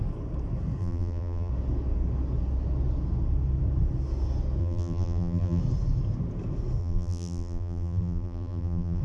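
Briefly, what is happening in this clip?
Road noise inside a moving car: a steady low rumble from the engine and tyres.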